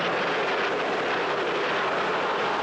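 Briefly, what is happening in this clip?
Electric streetcar running along its rails: a steady rumble and rattle of wheels on track.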